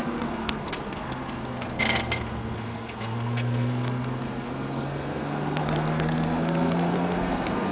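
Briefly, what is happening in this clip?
Engine and exhaust of a BMW E90 328i's inline-six, running with gutted primary catalytic converters and a Rogue Ikon exhaust, heard from inside the cabin while driving.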